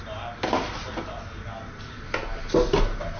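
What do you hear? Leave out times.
Hands handling a metal trading-card tin and the box inside it: scattered clicks and knocks.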